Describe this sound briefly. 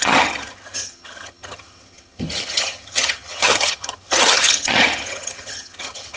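Small plastic zip-lock bags crinkling as they are handled, opened and emptied, with beads and other slime add-ins clicking and pattering into a glass bowl.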